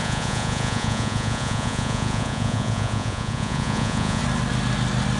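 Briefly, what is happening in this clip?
Exmark Vantage stand-on mower's engine running steadily, its blades spinning as it mulches dry leaves on asphalt.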